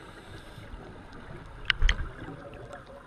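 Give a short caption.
Scuba diver's own breathing through a regulator, heard underwater through the camera housing.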